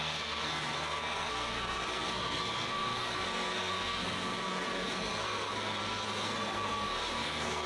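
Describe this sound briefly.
Twin-engine jet airliner taxiing in at low power, its engines giving a steady whine over an even rushing noise.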